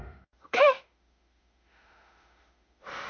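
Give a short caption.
A man making mouth and breath noises: sharp cough-like bursts and breaths, a low thud, a hiss.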